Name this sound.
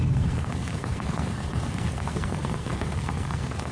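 rain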